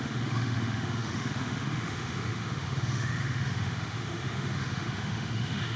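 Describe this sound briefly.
A steady low mechanical hum, like an engine running, with faint short high chirps now and then.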